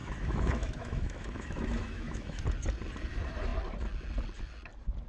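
YT Tues downhill mountain bike rolling fast down a dirt trail: tyres on loose dirt and a steady run of knocks and rattles from the chain, frame and suspension over bumps. It gets quieter near the end.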